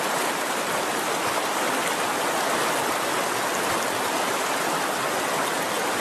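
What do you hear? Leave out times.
Mountain river rushing over rapids: a steady, unbroken wash of fast-flowing whitewater.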